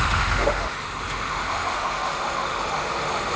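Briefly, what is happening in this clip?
International DV-550 V8 diesel engine of an S1700 water truck idling steadily.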